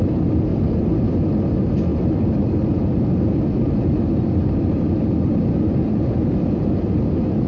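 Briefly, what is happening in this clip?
Steady, unchanging cabin noise of an Airbus A320neo in flight, the engine and airflow heard from a window seat over the wing as a deep, even rumble.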